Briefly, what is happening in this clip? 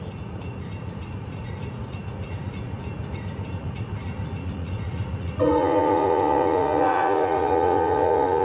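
Amtrak GE P42DC diesel locomotive's multi-note air horn sounding for a grade crossing as the train departs.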